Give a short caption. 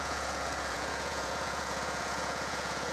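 Stothert and Pitt W28 Mk 1 roller's engine running steadily on a bench test with the roller up on blocks, driving its belt and roller drum.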